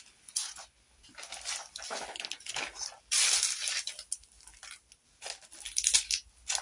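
Small plastic bags of diamond-painting drills rustling and crinkling as they are handled and put away, in irregular bursts.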